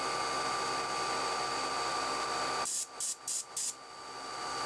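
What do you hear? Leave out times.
CNC milling machine running a profiling cut, its spindle giving a steady whine over a steady rushing hiss as an end mill cuts through brittle plastic sheet.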